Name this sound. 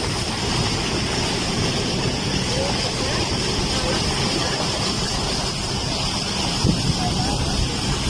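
boat on water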